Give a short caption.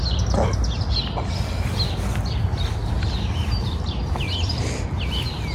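Several songbirds chirping and singing over one another in a busy morning chorus, over a steady low rumble.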